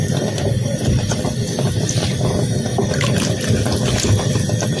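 A spoon stirring chunks of vegetables in water in a steel pot: soft, low sloshing with a few light clicks of the spoon against the pot.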